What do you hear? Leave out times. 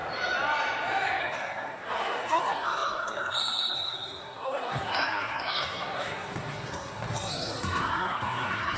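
Indoor basketball game sounds: players and spectators shouting and calling out over one another, with a basketball bouncing on the hardwood court, all echoing in a large gym.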